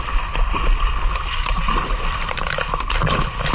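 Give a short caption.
Sea water sloshing and gurgling, with scattered sharp clicks and a few louder knocks.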